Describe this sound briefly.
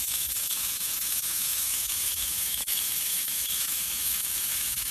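Bacon-wrapped rolls sizzling and frying in a hot cast iron skillet, a steady spitting hiss.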